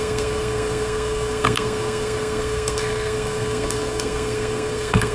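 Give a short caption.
A faint steady electrical hum on one held tone, with a few computer mouse clicks.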